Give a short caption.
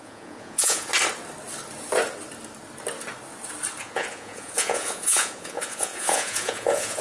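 Slats of horizontal window blinds clattering and clicking as a kitten pushes its head and paws in and out between them. The clicks come irregularly, some in quick clusters.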